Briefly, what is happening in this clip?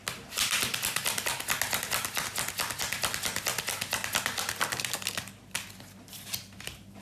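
A deck of tarot cards being shuffled.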